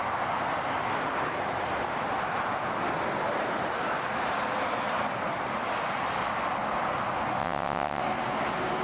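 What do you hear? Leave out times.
Motorway traffic.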